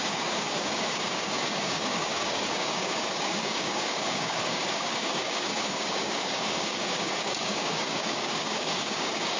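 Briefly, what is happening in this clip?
Shallow stream running over rocks: a steady rush of water.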